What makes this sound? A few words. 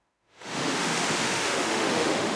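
waves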